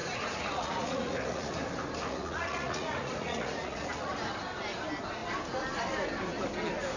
Nakamise-dori, Kawasaki Daishi
One of the ‘100 Soundscapes of Japan’ is the small street that leads to Kawasaki Daishi, a famous temple that travellers along the Tōkaidō would often take the time to visit. I happened to visit during a quieter day it seems, but the sweets being hand-made on either side of me still provided a unique listening experience as I approached the large temple. ‘Rat-tat-ratatat-rat-tat-ratatat...’